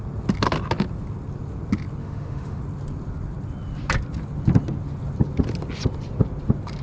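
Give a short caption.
Handling sounds on a small fishing boat while an angler works a spinning rod.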